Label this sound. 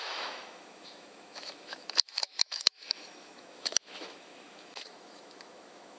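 air rifle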